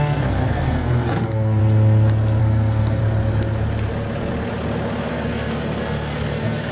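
Bobcat A300 skid-steer loader's diesel engine running steadily under hydraulic load as it lifts a heavy wood slab, its note shifting about one and a half seconds in.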